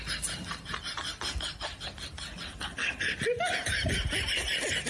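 A rapid run of short clicking sounds, with laughter coming in louder about three seconds in.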